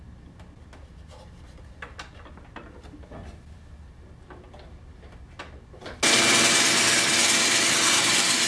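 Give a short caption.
A drill press spins a wooden pipe blank while sandpaper is held against it, with a dust-extraction vacuum running at the work.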